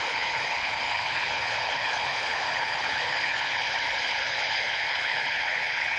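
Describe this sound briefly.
Eurofighter Typhoon jet engines (Eurojet EJ200 turbofans) running at low power, a steady high whine over a rushing roar that holds an even level with no surge of a take-off run.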